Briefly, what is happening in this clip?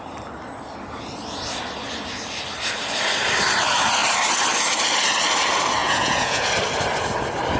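Model jet turbine of a BVM Ultra Bandit RC jet in flight: a high-pitched whine and rush that swells as the jet comes close.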